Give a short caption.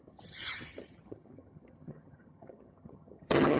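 New Year's fireworks.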